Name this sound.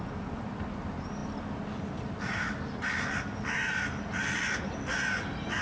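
crow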